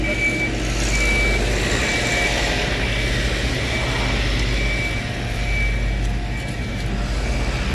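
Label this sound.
reversing alarm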